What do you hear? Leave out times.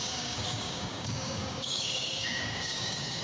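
Basketball game sounds in a sports hall: a ball bouncing on the wooden court and players' footsteps, with high squeaky tones over them.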